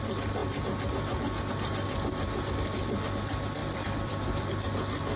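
Hard cheese grated by hand over a pan of chicken in cream sauce: quick, repeated scraping strokes of the cheese against the grater, over a steady low hum.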